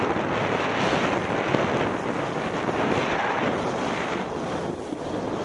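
Wind rushing over an action camera's microphone at speed down a snow slope, with the steady hiss of the rider's edges scraping over the snow, swelling and easing with the turns.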